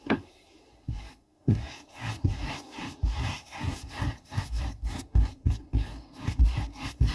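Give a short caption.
Paintbrush scrubbing acrylic paint onto cork track underlay on a wooden baseboard.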